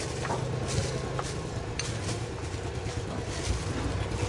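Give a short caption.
Shredded cabbage and bean sprouts being dropped by hand onto china bowls of rice, with light rustles and scattered clinks, over a steady low hum.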